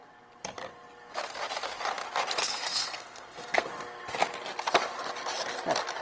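Handling noise on a kitchen counter: small knocks and clinks, then a plastic egg carton crackling as it is slid over and opened.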